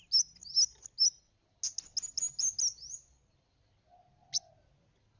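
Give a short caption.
Small flowerpeckers (kemade) singing: sharp, very high chip notes and fast, tightly packed trills in bursts with short pauses between them.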